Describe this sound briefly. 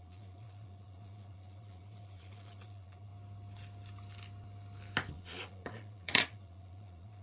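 Skin being peeled by hand off a soft cooked sweet potato: faint rubbing and tearing.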